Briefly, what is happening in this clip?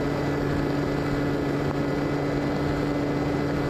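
Electric motor and propeller of an FPV Raptor foam RC plane running at a steady drone, heard from the onboard camera with wind noise.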